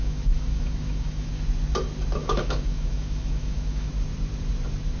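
A low, steady hum with a soft knock about half a second in and a few faint clicks between two and two and a half seconds in.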